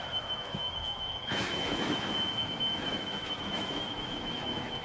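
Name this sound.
fire extinguisher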